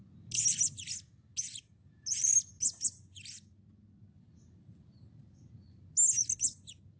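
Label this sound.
parrot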